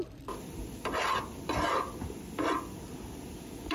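Metal tongs scraping and tossing sliced peppers, onions and zucchini in a pan on a camp stove, four separate scrapes about a second apart.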